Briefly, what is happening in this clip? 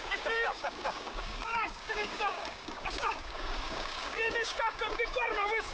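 A man yelling wordlessly, in high-pitched bursts, while splashing about in shallow water and whipping it with a long pole; water splashes throughout.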